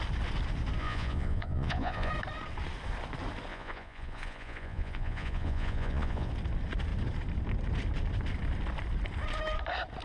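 Wind rumbling on a helmet camera's microphone as a mountain bike is ridden down a rough, rocky trail, with frequent clicks and rattles from the bike over the bumps.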